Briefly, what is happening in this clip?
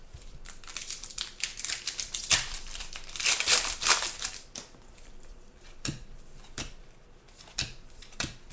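Foil trading-card pack wrappers being torn open and crumpled by hand: irregular bursts of crinkling and tearing with sharp crackles.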